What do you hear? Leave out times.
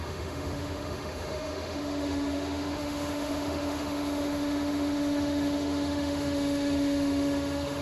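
Liebherr PR 746 crawler dozer working under load, pushing soil with its blade: loud steady engine noise with a strong, even whine on top.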